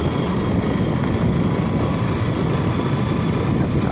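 Motorcycle riding at speed: a steady low engine and road rumble with wind rushing over the microphone.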